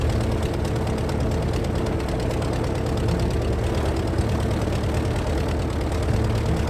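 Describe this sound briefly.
Lancair 360's uncowled four-cylinder aircraft engine running steadily at idle with the propeller turning, on its first ground run.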